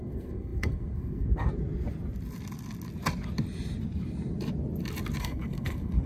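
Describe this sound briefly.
Eating sounds: flatbread torn by hand and a metal fork cutting meat and clicking against a clay plate, with a few sharp separate clicks.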